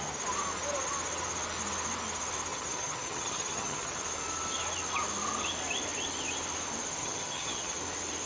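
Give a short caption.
Rice-field ambience.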